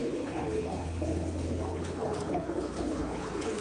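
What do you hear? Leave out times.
Domestic Iraqi pigeons cooing continuously, many calls overlapping.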